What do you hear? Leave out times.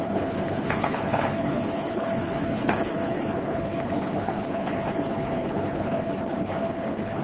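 Hobby servos of a small desktop robotic arm running under power, a steady hum with one constant high whine, as the arm moves. A few light clicks sound along the way.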